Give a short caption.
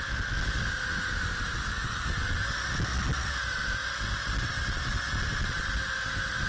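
WLToys V262 quadcopter's motors and propellers whining, heard from the camera on the drone, starting abruptly at lift-off and wavering slightly in pitch as the throttle changes.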